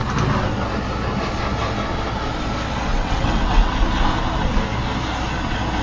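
Handheld butane blowtorch flame making a steady hissing roar as it chars a sauce-glazed chicken skewer.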